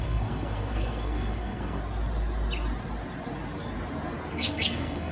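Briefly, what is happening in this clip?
Nightingale singing.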